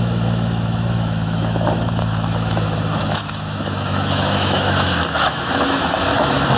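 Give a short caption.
Jeep Wrangler crawling over a rocky trail: its engine runs steadily at low speed.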